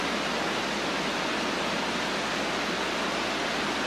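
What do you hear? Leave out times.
Rain falling steadily in a dense, even hiss, with no separate drops, thunder or other events standing out.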